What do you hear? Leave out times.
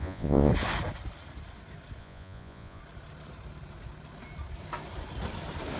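Nissan Navara pickup's engine running at low revs as it crawls over an off-road axle-twister course, with a few louder surges along the way.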